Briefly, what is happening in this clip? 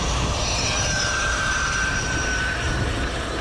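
Wind buffeting the microphone of a camera on a moving bicycle, a steady low rumble mixed with tyre noise on the road.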